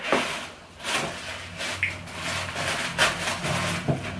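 Packaging being handled and unwrapped by hand: a run of irregular rustles and scrapes.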